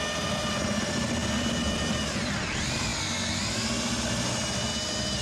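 Electric drill with a paddle mixer churning thinset mortar in a bucket. The motor's whine holds steady, dips in pitch about two and a half seconds in as it slows under load, then climbs back to speed.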